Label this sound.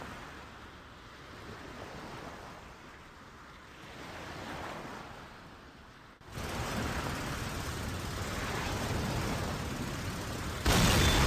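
ocean waves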